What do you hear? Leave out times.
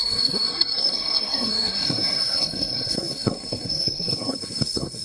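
New Jersey Transit commuter train sounding its horn in two long blasts as it approaches.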